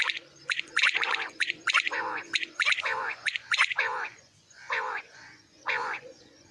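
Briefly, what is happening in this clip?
Common quail calling.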